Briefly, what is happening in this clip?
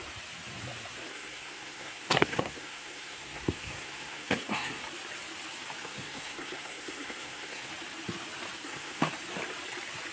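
Steady rush of flowing stream water in a forest, with a constant high-pitched hiss over it. Scattered sharp knocks and clicks cut through.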